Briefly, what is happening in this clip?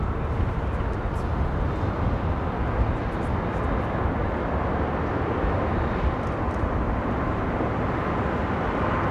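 Airbus A350 jetliner's two Rolls-Royce Trent XWB turbofans at takeoff thrust: a steady, loud jet roar through the takeoff roll, lift-off and initial climb.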